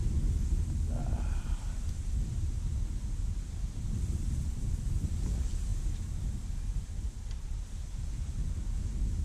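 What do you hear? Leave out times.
Strong wind buffeting the microphone: a loud, steady low rumble that rises and falls with the gusts.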